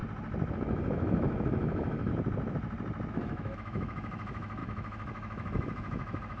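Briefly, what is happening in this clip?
Running engines and ground equipment on an airfield flight line.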